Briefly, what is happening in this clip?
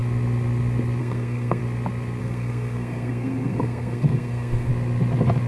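Steady low electrical hum on an old home-video recording.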